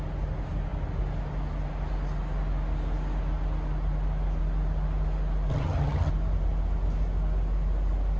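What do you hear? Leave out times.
Inside the upper deck of a Volvo B5LH Wright Eclipse Gemini 2 diesel-electric hybrid double-decker bus, the drivetrain gives a steady low rumble and hum.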